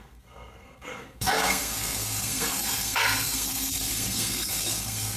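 A steady hiss that starts suddenly just under one and a half seconds in, with two sharp taps about a second and a half apart; before it, near silence.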